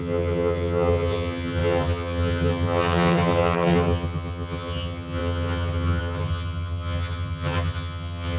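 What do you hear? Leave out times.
Polaris 9R snowmobile's two-stroke engine running through a freshly fitted aftermarket exhaust can, its pitch rising and falling as it is ridden.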